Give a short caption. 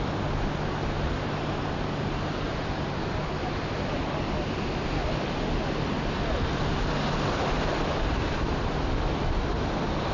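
Small sea waves breaking and washing up a sandy shore in a steady wash of surf, with some wind on the microphone.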